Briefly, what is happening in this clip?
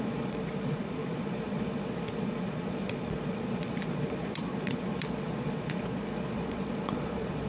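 Lock pick working the pin stacks of an ASSA Ruko Flexcore high-security cylinder held under tension: faint scattered metallic ticks.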